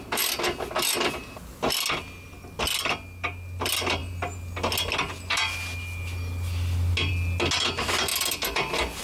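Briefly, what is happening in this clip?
Hand socket ratchet clicking in short bursts of strokes with pauses between, as it tightens down the nuts of an exhaust clamp on a resonator delete pipe.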